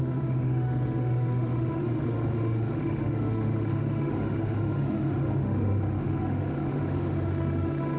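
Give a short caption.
Boeing 737-700's CFM56-7B engines heard from the passenger cabin as the jet rolls on the ground after landing: a steady, loud drone with low tones that slowly fall in pitch.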